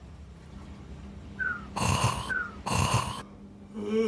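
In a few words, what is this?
gecko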